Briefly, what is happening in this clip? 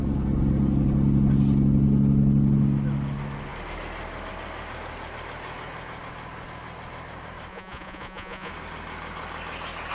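Kenworth W900 semi truck's diesel engine running on the highway, heard from the truck itself; it grows louder.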